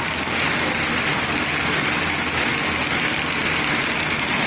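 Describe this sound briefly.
Paper bag making machine running steadily: a dense, unbroken mechanical noise.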